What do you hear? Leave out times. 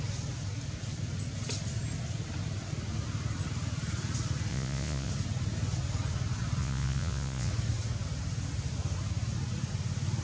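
Steady low outdoor rumble.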